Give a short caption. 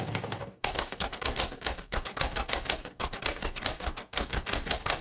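Typewriter keys striking in rapid runs, like text being typed out.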